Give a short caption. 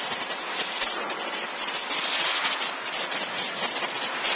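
Steady industrial din of a factory floor, an even hissing machinery noise with small swells in loudness.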